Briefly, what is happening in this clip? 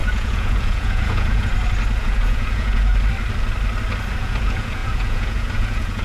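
A 2003 Polaris Sportsman 500HO 6x6 ATV's single-cylinder four-stroke engine running steadily at low speed while the machine crawls over a rocky trail.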